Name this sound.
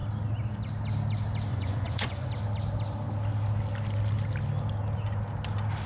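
ambience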